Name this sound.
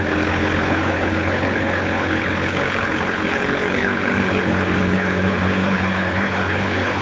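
motorcycle engine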